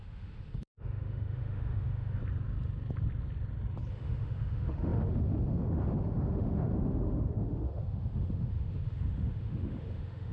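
Motorbike engine running while riding, with wind buffeting the microphone, heaviest in the middle stretch. The sound drops out completely for an instant about half a second in.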